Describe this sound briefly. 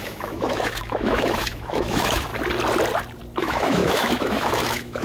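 Kayak paddle strokes.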